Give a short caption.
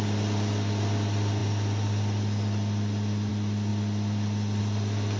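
Cabin drone of the BAe Jetstream 31's Garrett TPE331 turboprop engines and propellers in flight.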